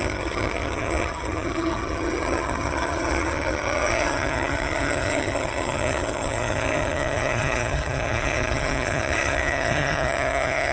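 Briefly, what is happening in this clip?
The drivetrain of a 1/10 scale RC Land Rover Series III, a brushless motor and gears, whining as the truck drives over mud and sand.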